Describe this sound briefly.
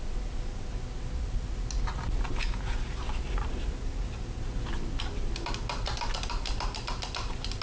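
Razer Basilisk V3 gaming mouse clicking as it is handled.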